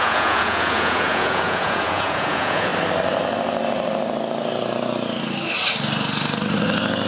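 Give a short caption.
Two loaded Scania V8 trucks on open exhausts pulling away and accelerating past. The engine note drops and climbs again several times as they shift up through the gears.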